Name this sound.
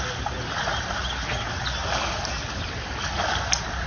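throw net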